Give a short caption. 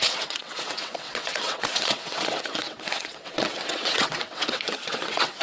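Plastic packaging crinkling and rustling in irregular bursts of sharp crackles as a parcel is unwrapped by hand.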